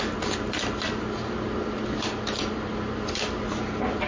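A tarot deck being shuffled and handled: soft, scattered card flicks and clicks, irregular and spaced out, over a faint steady hum.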